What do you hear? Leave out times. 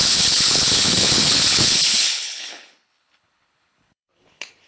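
38 mm solid-propellant rocket motor firing on a static test stand.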